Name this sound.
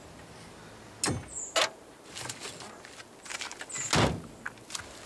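car door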